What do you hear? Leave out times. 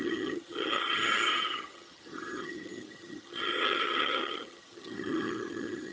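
A woman's slow, faint breathing as she holds a core-strengthening yoga pose with her legs lifted.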